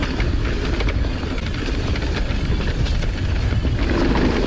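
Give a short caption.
Pivot Shuttle e-mountain bike descending a dirt singletrack at speed: tyres rolling over the dirt and the bike rattling over bumps, with a heavy rumble of wind and jolts on the camera microphone.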